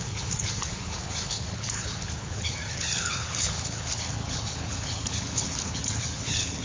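Scattered short, high-pitched chirping calls, several of them falling in pitch, over a steady low hum.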